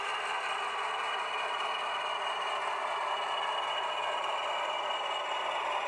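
Sound decoder in a model PKP diesel shunting locomotive playing a steady diesel engine running sound through its small onboard speaker, thin and without deep bass, as the model moves slowly along the track.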